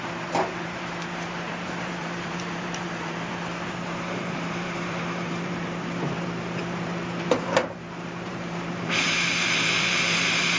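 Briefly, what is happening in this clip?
Gas torch flame burning with a steady rushing hiss over a low steady hum, heating a small fire-brick smelting furnace holding a crucible.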